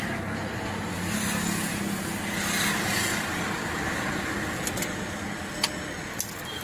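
Steady engine and road noise inside the cabin of a 2019 Hyundai Creta driving at low speed, with one sharp click late on.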